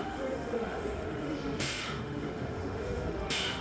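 Indistinct voices and room noise in a large gym hall, with three short hissing swishes: a brief one at the start, one about two seconds in and one near the end.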